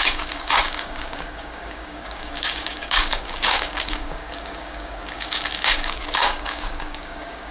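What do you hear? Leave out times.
Foil trading-card packs being torn open one after another.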